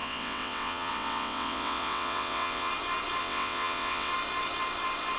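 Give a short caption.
Electric stand mixer motor running at high speed, its balloon whisk beating butter into cooked-flour (ermine) frosting in a stainless steel bowl.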